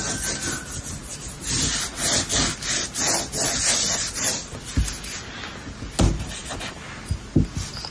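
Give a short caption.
Cotton pad rubbing back and forth over a metal nail-stamping plate, wiping the polish off it, in a long run of faint scrubbing strokes.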